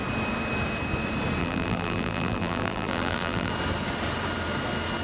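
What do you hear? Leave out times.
Fire apparatus engines and pumps running steadily under water jets from hose nozzles.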